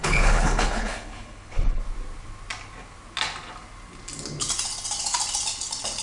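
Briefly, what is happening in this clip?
Wooden shogi pieces clicking and sliding on a wooden board as a hand moves and gathers them.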